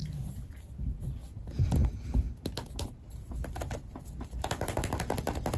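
Plastic toy capsule handled on a wooden table: a few soft knocks and clicks, then, near the end, about a second of quick sharp rattling clicks, about ten a second, as the capsule is shaken.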